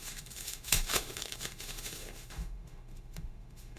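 Wrapper of a trading-card pack crinkling as it is torn open, with a sharp crackle about a second in. It goes quieter after about two and a half seconds, leaving a few light ticks of cards being handled.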